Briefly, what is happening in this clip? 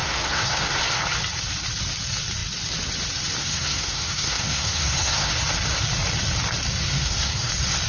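A pile of dry leaves and bamboo debris burning, crackling and popping with a steady hiss.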